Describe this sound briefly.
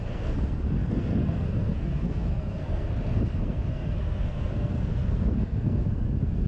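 Rushing airflow of a hang glider in flight buffeting the wing-mounted camera's microphone: a steady low rumble of wind noise with a faint wavering hum above it.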